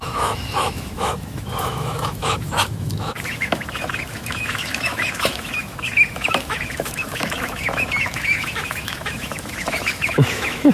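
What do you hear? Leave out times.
Young Indian runner ducklings peeping and chattering.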